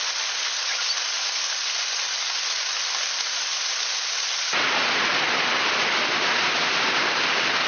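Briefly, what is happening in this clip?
Hail and heavy rain falling on a roof, a loud, even noise.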